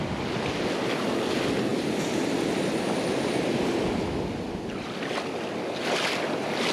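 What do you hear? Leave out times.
Surf breaking and washing up a sand beach, with wind buffeting the microphone.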